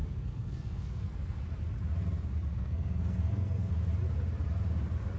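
Off-road buggy (side-by-side UTV) engine running as the buggy drives slowly, a steady low rumble heard from inside the open buggy, rising a little in level about one and a half seconds in.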